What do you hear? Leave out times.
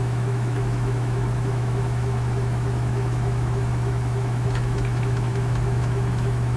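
Steady low hum with a faint hiss that holds unchanged throughout.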